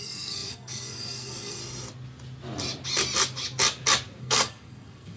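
Makita TD110D 12V cordless impact driver driving a fastener: a steady motor whine for about two seconds, briefly interrupted, then short bursts of loud sharp clacking as the hammer mechanism impacts.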